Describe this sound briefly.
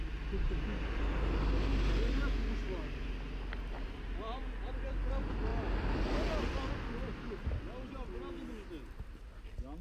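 Two cars passing by on the road, each swelling up and fading away.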